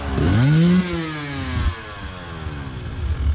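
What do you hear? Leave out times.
Dirt bike engines running on the trail.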